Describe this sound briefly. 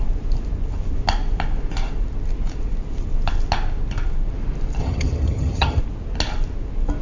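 Chopsticks stirring and tossing sauce-coated spicy instant noodles on a plate: soft wet sounds of the noodles with a dozen or so irregular light clicks.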